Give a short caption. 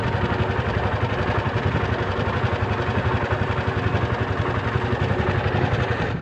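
Small wooden fishing boat's engine running steadily while trolling.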